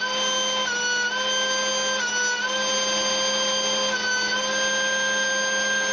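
DeWalt two-speed benchtop thickness planer running with a loud, steady high-pitched motor whine. Its pitch drops and recovers several times as short hardwood boards pass through the cutterhead under load.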